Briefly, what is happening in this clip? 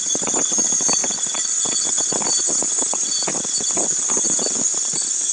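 Electric angle grinder with a thin cutting disc running under load, cutting through rusty steel plate: a steady high motor whine with irregular rough scraping as the disc bites into the metal.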